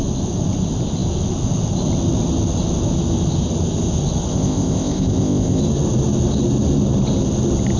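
A steady high, shrill insect drone, typical of crickets or katydids, over a constant low rumble. Faint regular ticks run through it.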